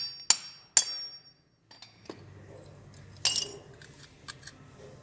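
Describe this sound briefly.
Steel chisel chipping a plaster mold off an aluminium casting.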